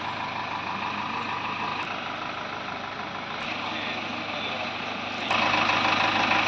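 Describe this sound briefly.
JCB 3DX backhoe loader's diesel engine idling steadily. The sound changes abruptly several times, getting louder and quieter in steps.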